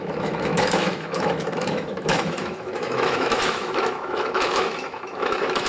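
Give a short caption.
Antique washing machine gearing and wooden dolly agitator being worked.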